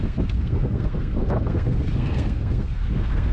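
Strong wind buffeting an action camera's microphone, with choppy water splashing and slapping around a kayak in a string of short, irregular hits.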